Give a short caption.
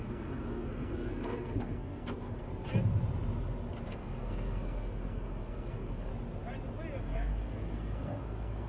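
Heavy diesel engines running steadily, heard from inside a semi-truck's cab, while the mired truck is pulled out of the mud.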